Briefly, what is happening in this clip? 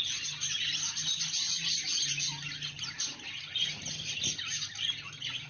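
A group of budgerigars chattering and chirping without a break, many quick high chirps overlapping.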